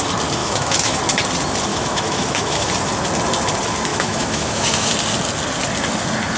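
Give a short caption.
Sausages frying in a pan on a camping gas stove: a steady sizzle.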